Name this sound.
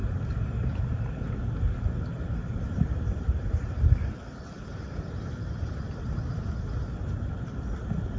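breathing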